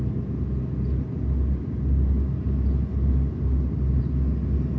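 Wind buffeting the microphone outdoors: a low, uneven rumble that swells and dips with the gusts.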